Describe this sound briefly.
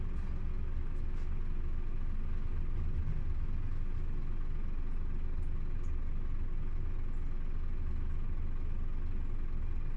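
Scania OmniLink city bus heard from inside while under way: a steady low engine and road rumble.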